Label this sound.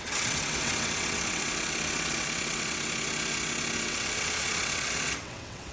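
sewing machine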